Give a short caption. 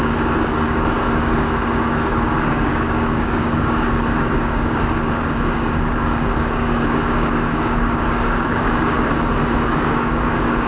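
A car cruising at highway speed, heard from inside the cabin: steady road noise with a low engine drone.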